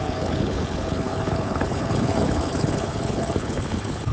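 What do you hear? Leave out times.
Motorcycle engine running as the bike rides along.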